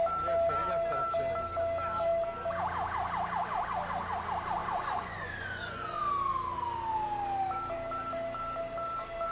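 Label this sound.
siren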